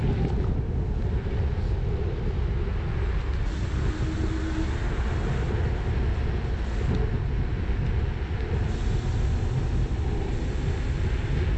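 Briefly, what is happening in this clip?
Steady, loud rumble of wind and road noise while riding a Dualtron electric scooter.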